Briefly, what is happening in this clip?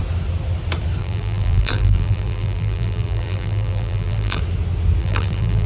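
Knife slicing a red bell pepper on a wooden cutting board.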